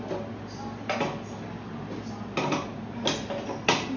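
Stovetop being wiped down with a rag: a few short rubbing and knocking sounds spaced about a second apart, the sharpest near the end, over a steady low hum.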